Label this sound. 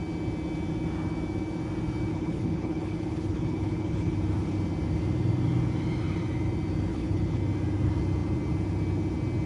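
mechanical hum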